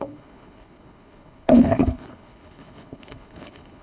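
Long lichen-covered wooden branches knocking against each other as they are handled. There is a light knock at the start, then a loud, briefly ringing wooden clatter about two seconds in, followed by a few soft knocks and rustles.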